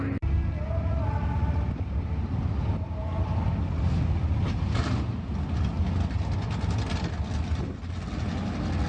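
Drag-racing engines idling loudly at the starting line, a steady rough low rumble with no revving.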